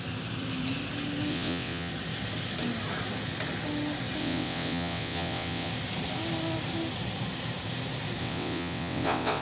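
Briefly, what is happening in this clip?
Food frying in hot mustard oil in a pan: a steady sizzle with scattered sharp pops while it is stirred.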